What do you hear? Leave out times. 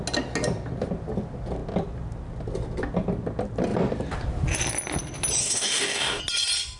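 Wrench clinking on the blade bolt and the steel mower blade while the bolt is tightened: a string of sharp metallic clicks and clinks.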